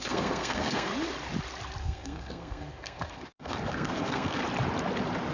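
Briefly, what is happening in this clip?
Water rushing and splashing, as around a small boat moving on the sea.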